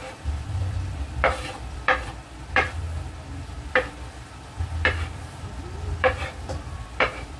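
A metal spoon knocking and scraping on a wooden cutting board as chopped scallion and peppers are pushed off it into a frying pan, about eight sharp knocks, over a low sizzle of curry chicken frying in the pan.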